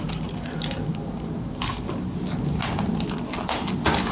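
Sheet of paper and sticky tape being handled as the paper is taped and folded over a wooden skewer: faint rustling and crinkling with a few light ticks, the sharpest a little past halfway.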